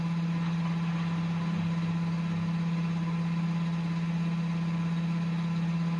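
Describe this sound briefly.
Front-loading washing machine running with a steady low hum and a faint higher whine, unchanging throughout.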